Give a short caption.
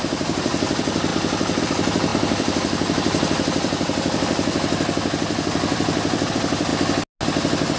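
Sawmill engine running steadily, driving the band saw while a mahogany log is fed to the blade.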